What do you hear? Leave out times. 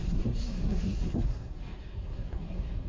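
Wind buffeting the microphone during a bicycle ride, a steady low rumble.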